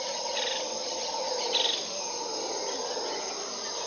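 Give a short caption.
Forest insect chorus.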